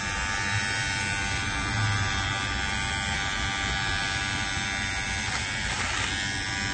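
Kemei cordless electric beard trimmer running with a steady buzz, its comb-guarded blades trimming a beard.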